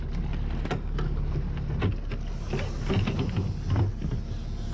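Boat motor running with a steady low hum, with scattered sharp knocks and clatter from fishing rods and gear being handled.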